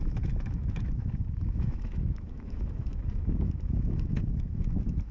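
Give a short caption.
Mountain bike descending a dirt trail, heard from a camera on the bike: steady wind buffeting the microphone over the rumble of tyres on dirt, with frequent clicks and rattles as the bike goes over bumps.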